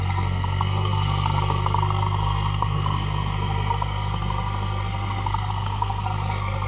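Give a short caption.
JCB backhoe loader's diesel engine running steadily as the machine works its front loader bucket through soil.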